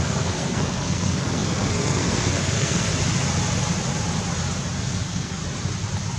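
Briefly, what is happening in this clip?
Steady rushing noise with a strong, fluttering low rumble: wind buffeting the microphone outdoors.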